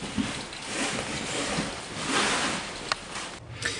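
Rustling handling noise, with a single sharp click about three seconds in.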